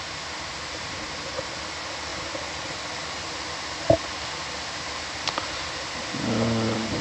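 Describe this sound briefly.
Steady low hiss of the ROV control-room audio feed.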